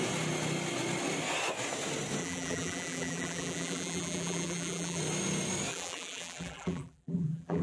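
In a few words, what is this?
power saw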